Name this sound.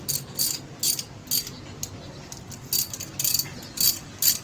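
ratchet wrench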